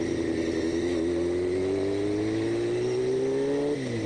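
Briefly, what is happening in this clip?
A few faint small sounds.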